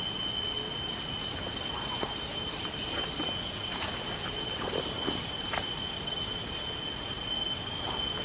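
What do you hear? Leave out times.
Chorus of forest insects shrilling steadily at several high pitches at once.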